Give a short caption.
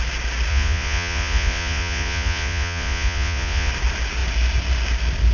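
Motorcycle riding at town speed, heard as a steady wind rumble on the bike-mounted camera's microphone over an even hiss of road and riding noise.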